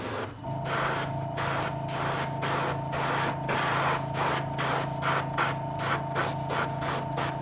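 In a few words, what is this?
airbrush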